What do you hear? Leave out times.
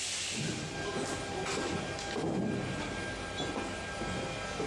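Steady machinery hum in a large metal aircraft cargo hold.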